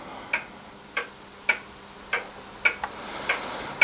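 Steady mechanical ticking, just under two ticks a second, the gaps alternating slightly long and short in a tick-tock pattern, over a faint steady hum.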